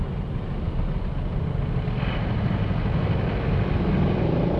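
A vehicle engine running close by: a steady low rumble that grows slightly louder toward the end.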